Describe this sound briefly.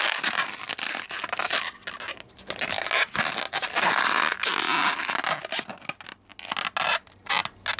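Inflated latex twisting balloons rubbing and scraping under the fingers in irregular bursts as the red balloon's nozzle and tail are stretched and tied into a knot.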